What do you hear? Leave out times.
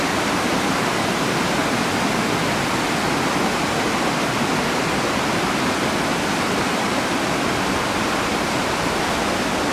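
Whitewater of a rocky mountain stream rushing over boulders and ledges: a loud, steady, unbroken rush of water.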